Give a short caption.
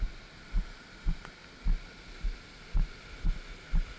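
River water rushing steadily over and below a weir, heard from a kayak at the weir.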